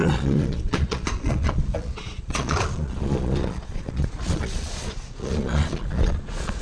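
Handling noise of someone getting down and crawling under a car: scattered knocks, clunks and scrapes over a low rumble.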